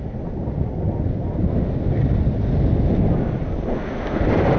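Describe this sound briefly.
Wind rushing and buffeting over a pole-mounted camera's microphone during a paraglider flight.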